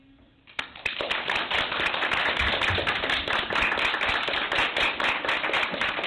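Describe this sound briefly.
Small audience applauding.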